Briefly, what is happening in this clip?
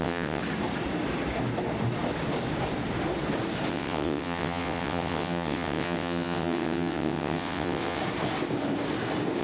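Loaded freight wagons rolling past at close range, their wheels clattering steadily over the rail joints.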